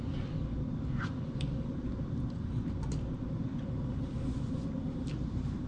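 Steady low hum of a room's air-conditioning unit, with a few faint light clicks scattered through it.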